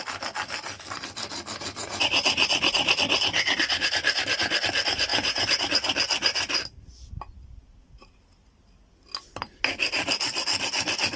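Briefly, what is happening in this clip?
Rapid back-and-forth rasping of a rough stone scraped along an animal bone, grinding the bone down to shape a dagger.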